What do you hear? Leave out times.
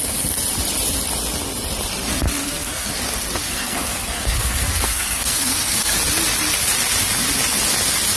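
Chicken skewers and kimchi sizzling in aluminium foil over a charcoal grill: a steady hiss.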